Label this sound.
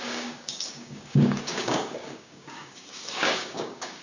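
breathing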